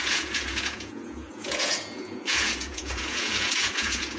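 Roasted fox nuts (makhana) scooped by hand from a steel plate and dropped into a stainless steel mixer-grinder jar, a light rustling rattle in several short bursts as each handful goes in.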